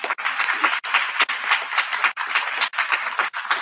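Audience applauding: a dense patter of many hands clapping, thinning out at the very end.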